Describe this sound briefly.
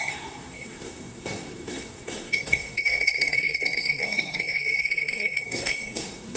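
Metal sheep bells shaken and clanking against each other, their clappers rattling.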